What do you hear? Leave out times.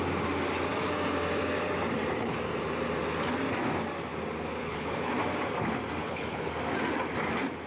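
Tata Hitachi excavator's diesel engine running steadily under load while broken rock clatters and thuds as the bucket digs and drops stone, the knocks coming irregularly through roughly the first two-thirds. Later the engine hum carries on more evenly, with a thin steady high tone over it.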